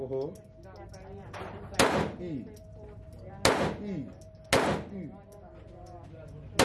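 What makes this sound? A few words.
pistol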